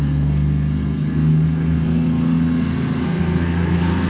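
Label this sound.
train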